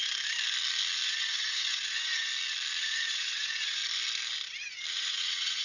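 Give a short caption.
Hand-cranked generator made from a small geared DC motor, its gearbox whirring steadily as the crank is turned.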